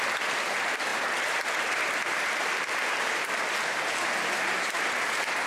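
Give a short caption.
Audience applauding steadily, many hands clapping without a break.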